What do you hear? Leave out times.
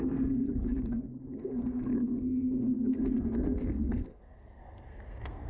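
Underwater hull-cleaning machine with two rotating brushes, heard from a camera mounted on it. It starts with a short loud hiss.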